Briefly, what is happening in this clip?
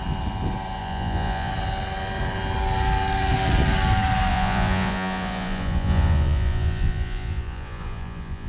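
Radio-controlled scale Bell 412 model helicopter flying past with a whine of several tones over the rotor noise.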